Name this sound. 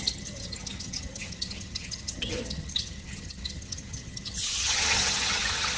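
stir-frying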